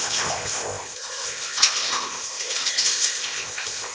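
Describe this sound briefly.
Hand-washing of metal kitchen utensils: pans and steel vessels clinking, knocking and scraping against each other, with water running under them.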